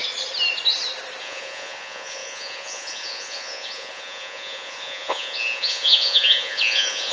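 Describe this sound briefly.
Wild songbirds singing in several short bursts of high chirping and warbling notes.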